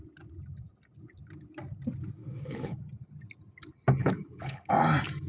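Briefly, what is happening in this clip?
Spoons clicking and scraping against ceramic bowls and plates during a meal of rice and soup.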